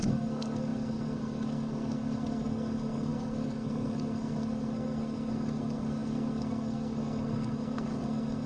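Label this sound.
machine hum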